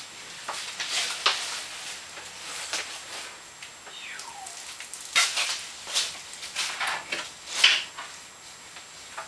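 Irregular knocks, clunks and short scraping hisses of hands-on work as a man climbs a stepladder and handles tools up at a ceiling joist, with a brief falling squeak midway.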